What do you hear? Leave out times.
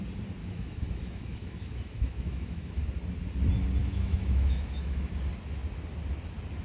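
Insects chirring in one steady, high-pitched tone, over a low rumble.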